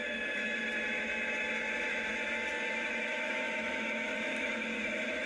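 Zero DSR electric motorcycle cruising at a steady speed on gravel: an even, unchanging whine from the electric drivetrain over the hiss and crunch of the tyres on the gravel road.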